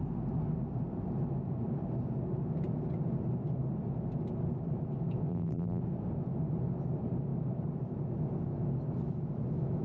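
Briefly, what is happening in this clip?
Steady in-flight cabin noise of an Airbus A330-343 heard from inside the cabin: the even, low drone of its Rolls-Royce Trent 700 engines mixed with the rush of air past the fuselage.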